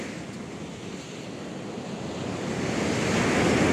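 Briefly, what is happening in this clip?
Sea waves washing up a sandy beach, two swelling and falling away.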